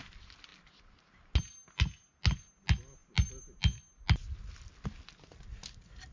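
Hammer striking metal seven times in quick succession, about two blows a second, with a high ringing tone carrying between the blows.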